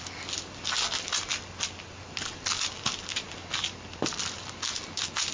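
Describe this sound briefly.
Quick scratchy rustles and clicks of a string-pulled toy mouse flicked across a quilted fleece mat as a cat paws at it.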